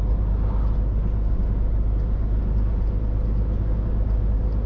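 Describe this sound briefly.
Scania R450 lorry's 13-litre six-cylinder diesel engine and road noise, a steady low drone while driving at an even pace.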